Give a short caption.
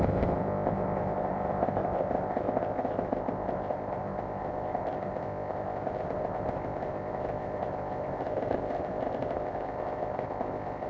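Parajet Zenith paramotor's two-stroke engine and propeller running steadily in cruise flight, a loud drone with wind on the microphone.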